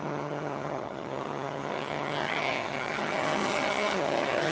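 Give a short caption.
TKM two-stroke kart engines revving as karts pass on the track.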